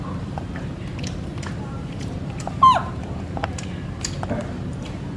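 A baby macaque gives one short, loud squeal about two and a half seconds in, falling steeply in pitch. A few faint clicks come before and after it.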